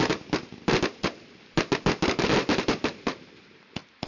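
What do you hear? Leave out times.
Consumer fireworks grand finale: a dense barrage of rapid bangs and pops as shots fire in quick succession from ground tubes.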